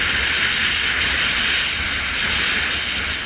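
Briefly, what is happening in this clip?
Motorcycle riding at steady speed: continuous wind and road noise with a low rumble underneath, swelling and easing a little as the bike follows the bends.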